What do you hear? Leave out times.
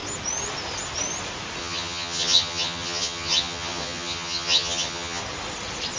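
Steady hiss of gentle rain with birds chirping over it.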